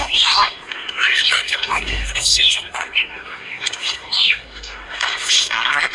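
Budgerigars chattering: quick chirps, squawks and short whistles sweeping up and down in pitch, overlapping without pause, with a low rumble underneath about one and a half seconds in.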